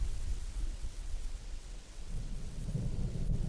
emajõe-suursoo, tartumaa, estonia - thunder and cranes
cranes passing over the bog as a thunderstorm approaches at a small cabin in southeast estonia